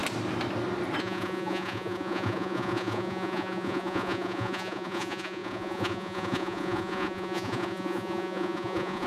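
Lodge & Shipley 2516 oil-country hollow-spindle lathe running under power: a steady mechanical hum with irregular clicks and rattles on top.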